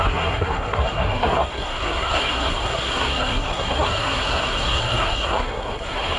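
Wind buffeting the microphone over the motorcycle's engine and road noise while riding at steady speed. Two short high beeps come close together near the end.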